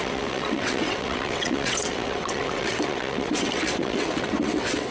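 A metal spoon stirring honey water in a plastic tub: faint wet swishing with soft, irregular clicks of the spoon against the tub, more frequent in the second half.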